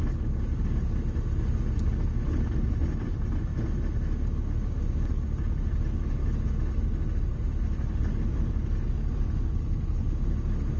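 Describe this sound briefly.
Tecnam light aircraft's propeller engine running steadily at low power as the plane rolls along the runway, heard from inside the cockpit as a deep, even drone.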